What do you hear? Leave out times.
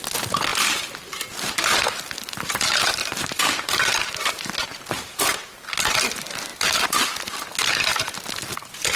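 Hoes chopping repeatedly into dry, stony soil: a run of crunching strikes at an uneven pace, with clods and pebbles scattering.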